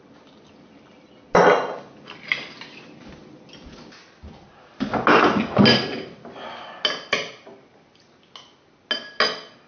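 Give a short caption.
Breakfast being made by hand: a cereal box handled, dry cereal poured into a ceramic bowl with a long rattling hiss, and a series of separate clinks and knocks of a spoon against the bowl and dishes.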